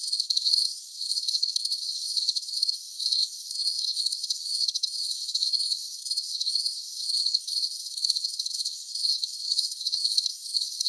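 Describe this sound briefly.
High-pitched insect chirping, like crickets, pulsing evenly and without a break.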